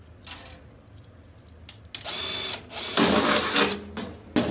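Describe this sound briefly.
Metalwork on a sheet-metal can stove: metal chain and parts clinking, with several loud bursts of a power tool.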